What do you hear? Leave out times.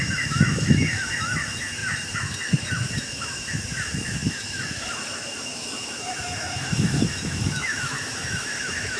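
Rural outdoor ambience: a steady high-pitched insect drone, with a bird's rapid chirping trills in two long runs over the first two-thirds.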